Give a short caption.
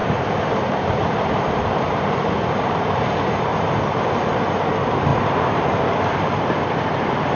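Diesel-hydraulic locomotives Dv15 and Dv16 running steadily as they move a short passenger train slowly through the rail yard, with a few light clicks over the steady engine noise.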